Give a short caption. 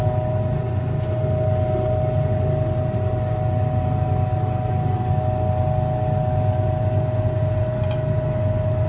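Fume hood exhaust fan running steadily.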